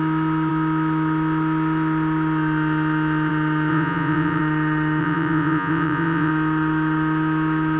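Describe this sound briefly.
Finwing Penguin RC plane's electric motor and propeller running in flight, picked up by its onboard camera as a steady whine over a low rush of wind.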